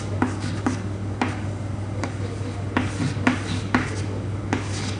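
Chalk writing on a chalkboard: about nine short, sharp taps and scratches, roughly two a second, as small circles and labels are marked. A steady low hum runs underneath.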